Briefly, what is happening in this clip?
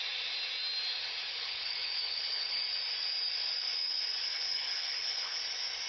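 Gas-turbine ignition and spool-up played by the ESU LokSound 5 sound decoder through the speaker of an HO scale Union Pacific GTEL 8500 hp turbine locomotive model.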